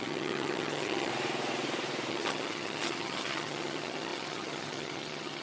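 A small engine running steadily at a distance, a low hum with a fast even pulse, with two short clicks about two and two and a half seconds in.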